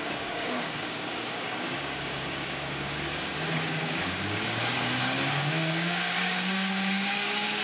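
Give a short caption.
Countertop blender motor running on a thick puréed food mix with cooked quinoa just added.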